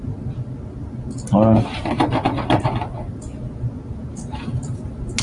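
A few soft computer mouse clicks around a brief spoken word, and one sharp click near the end, over quiet room tone.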